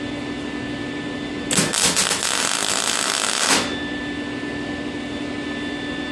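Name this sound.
MIG welder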